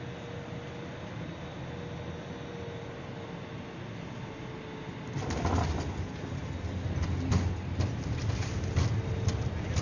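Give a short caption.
A jet airliner touching down: a steady cabin hum.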